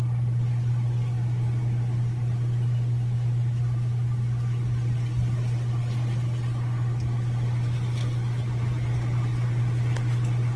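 A steady low machine hum that does not change.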